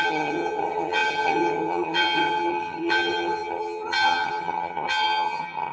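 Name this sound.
temple bell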